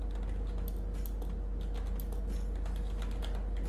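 Typing on a RedGear Blaze 3 semi-mechanical membrane keyboard: irregular key clicks over a steady low hum.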